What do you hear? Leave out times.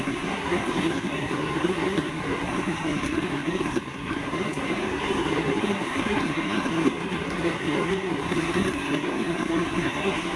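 Steady, loud rumble of a vehicle on the move, with no sudden events.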